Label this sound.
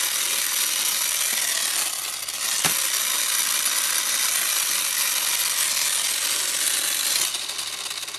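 toy saw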